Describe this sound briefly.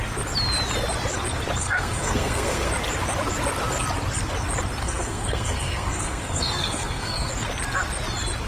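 Outdoor nature ambience of birds calling.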